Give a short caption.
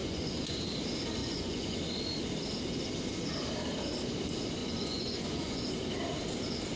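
Crickets chirping in short, repeated trills over low, steady background noise.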